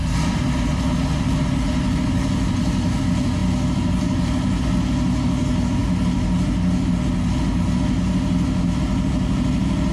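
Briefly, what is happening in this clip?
Dirt late model race car's new carbureted V8 just fired for the first time.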